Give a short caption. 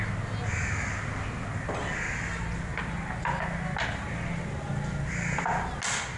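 Birds cawing several times, faint.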